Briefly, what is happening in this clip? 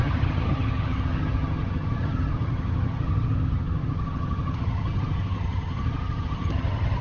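Triumph Tiger three-cylinder motorcycle engine running steadily under way, its note shifting slightly a few times.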